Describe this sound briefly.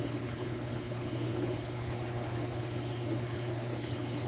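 Crickets trilling steadily in a high, even chorus, over a low steady hum.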